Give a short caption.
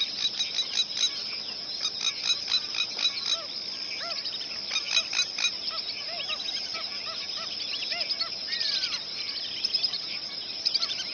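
Outdoor nature soundscape: many birds chirping and calling, with quick repeated notes and a few falling whistles, over a steady high-pitched insect buzz.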